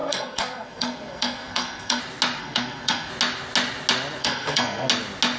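A steel hammer tapping a timing gear onto its shaft in a Massey Ferguson tractor engine's timing case, sharp metal-on-metal knocks in a steady rhythm of about three a second, each with a short ring.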